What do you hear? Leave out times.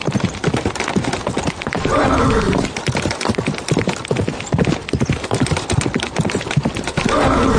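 Horse hooves clip-clopping steadily as a horse pulls a cart, the clops and rattle running on without a break.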